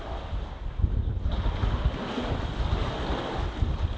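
Sea water sloshing and surging against the rock walls of a sea cave around a kayak, with low, gusting wind rumble on the microphone.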